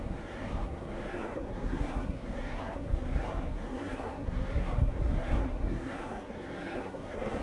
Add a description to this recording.
These wind power plants are of the first ones built in our country (1994), I recorded there in 1995, about their present (2012) technical condition I have no idea.